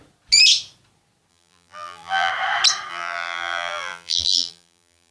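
Female lovebird in a cage giving short, shrill chirps twice, about half a second in and again just past four seconds: a contact call to a male. Between the chirps a rooster crows for about two seconds.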